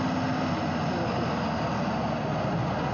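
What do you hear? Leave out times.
Tatra 815 trial truck's diesel engine running steadily under load as the truck crawls through mud and brush.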